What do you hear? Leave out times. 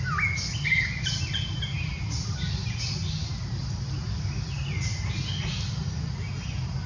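Birds chirping in three short bouts of quick, mostly falling notes, over a steady low rumble and a faint steady high whine.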